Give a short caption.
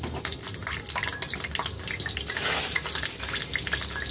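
Water splashing and trickling over grain and pulses in a stainless steel bowl.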